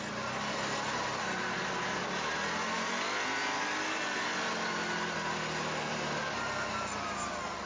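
Vehicle engine running under way, its pitch dipping and then rising again as it slows and picks up speed, with road and wind noise.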